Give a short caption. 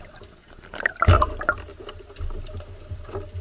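Underwater water noise heard through a diver's camera.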